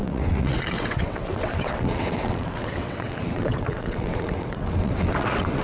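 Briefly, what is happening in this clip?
Spinning reel being cranked against a hooked bass.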